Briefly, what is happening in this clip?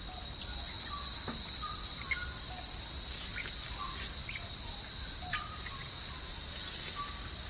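Nocturnal insect chorus: several steady, high-pitched trills layered together without a break, with many short chirping calls scattered lower down.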